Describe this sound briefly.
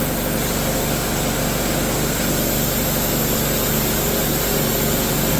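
Predator 212cc single-cylinder engine on a gas-powered air compressor running steadily, now that the spark plug has been swapped: with the old plug it only popped and backfired.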